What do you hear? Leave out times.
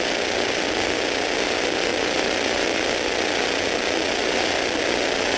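Steady, even whooshing noise that holds one level throughout, with no clicks or breaks.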